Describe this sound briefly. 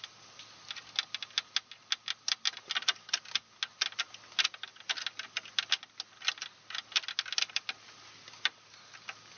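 Wrench clicking in quick, irregular runs as adapter fittings are tightened into the ports of a hydraulic cylinder.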